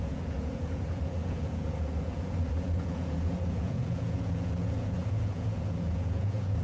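Twin Suzuki outboard motors running steadily under load while towing a sailboat, their note rising slightly about halfway through. Wind on the microphone and rushing wake water over the engines.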